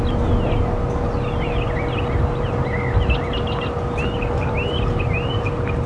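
Birds chirping and calling in short rising and falling notes, with a run of repeated arching chirps, about two a second, in the second half. Under them a steady low outdoor rumble and a faint steady mid-pitched hum.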